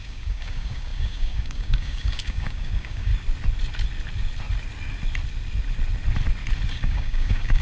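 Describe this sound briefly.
Mountain bike descending a rough dirt trail at speed: a steady low rumble of tyres over dirt, with sharp clunks and rattles as the bike hits bumps.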